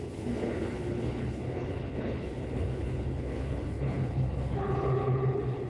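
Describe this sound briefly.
Sendai Subway Namboku Line train running between stations, heard from inside the car.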